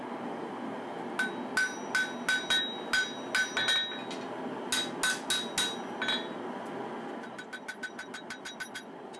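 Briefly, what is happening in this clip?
Hand forging hammer striking a red-hot katana blade on a steel anvil while beveling the edge.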